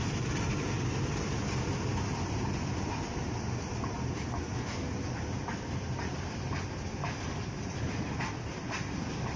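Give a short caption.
Twin Wabtec diesel locomotives hauling a freight train run past.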